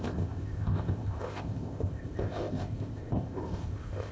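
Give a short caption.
Handling of a cardboard shoebox and a pair of leather shoes: a few light knocks and a rustle of tissue paper as the shoes are lifted out of the box, over a steady low room hum.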